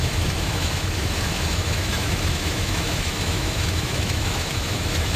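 Rotary asphalt drying drum with a RAP (reclaimed asphalt) inlet ring running: a steady, unbroken low rumble of machinery with a hiss over it.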